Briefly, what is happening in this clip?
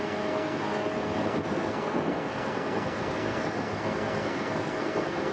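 Tokyu 8500 series electric train running steadily from the motored lead car: wheel-on-rail rumble with the steady whine of the traction motors and gears, holding a nearly constant pitch.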